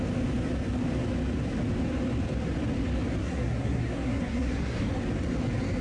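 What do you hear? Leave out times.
Stadler GTW 2/6 diesel multiple unit under way, heard from the driver's cab: a steady, loud diesel drone with running noise.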